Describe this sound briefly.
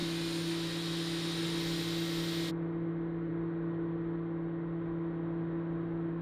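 A steady, engine-like mechanical drone with a low hum.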